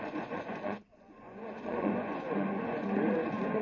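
AM radio receiver scanning the medium-wave band: a weak station buried in static, a brief mute about a second in as it steps to the next frequency, then a Spanish-speaking station fading up through the static.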